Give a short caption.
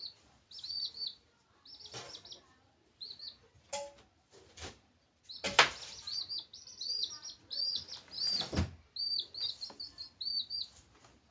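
Baby chicks peeping in runs of short, high, arching cheeps. A few loud knocks and rustles come in among them.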